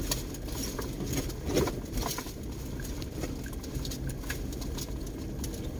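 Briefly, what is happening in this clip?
Car driving slowly over a rough, stony dirt track, heard from inside the cabin: a steady low rumble of engine and tyres, with irregular clicks and knocks from stones under the tyres and the body rattling over the bumps.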